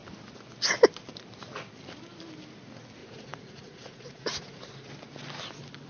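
Yorkshire terrier puppy playing and mouthing at a hand, with one short, sharp yip about a second in and a few quieter sharp sounds later on.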